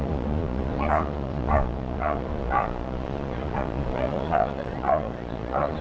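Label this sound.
dog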